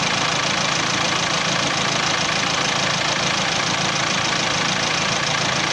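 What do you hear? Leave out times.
The 2016 Ford Ranger's 2.2-litre four-cylinder turbo diesel idling steadily.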